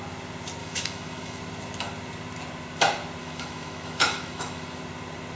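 Scattered light clicks and knocks as the unbolted Yamaha FJR1300 handlebar is lifted by its grip and moved aside onto a cloth, with two sharper knocks about halfway through.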